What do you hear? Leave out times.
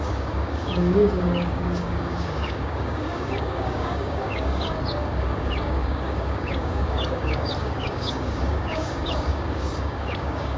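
Teetar partridge chicks giving many short, high peeps, scattered irregularly, over a steady low hum.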